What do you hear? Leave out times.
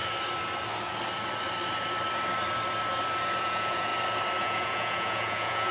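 Handheld hair dryer running steadily, blowing air with a steady high whine.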